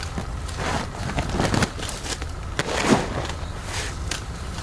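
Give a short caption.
Tea bushes being hand-picked: a scatter of sharp little snaps and clicks as the tender shoots are plucked, with leaves rustling, over a steady low rumble.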